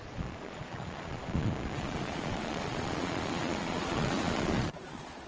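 Sea surf washing up a sandy beach: a steady rushing hiss that swells, then drops away suddenly near the end. Wind buffets the microphone underneath with uneven low rumbles.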